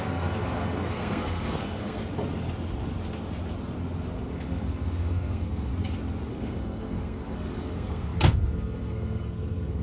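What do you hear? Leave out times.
Jeanneau 695 Sport motorboat under way, heard from inside its wheelhouse cabin: the steady low drone of its outboard engine with water rushing along the hull.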